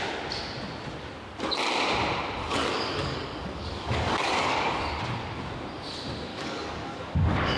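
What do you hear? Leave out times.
A squash rally.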